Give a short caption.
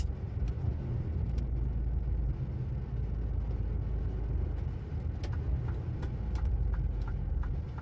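Lorry cab interior while driving: steady low rumble of the truck's diesel engine and road noise.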